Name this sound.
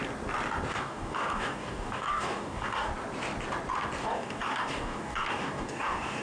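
scissors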